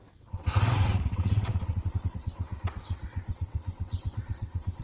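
Small single-cylinder motorcycle engine starting about half a second in with a brief rev, then running with an even beat of about seven pulses a second.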